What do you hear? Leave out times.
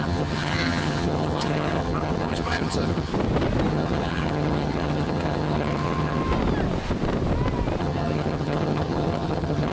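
Wind rumbling steadily and loudly on the microphone.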